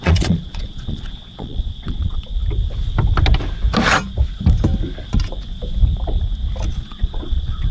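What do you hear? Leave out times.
Gusty wind rumbling on the microphone and water slapping against a bass boat's hull, with scattered knocks and clunks as the angler moves about handling gear on the deck.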